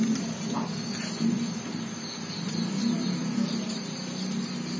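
Rural background sound: a steady high insect trill over a low, wavering hum.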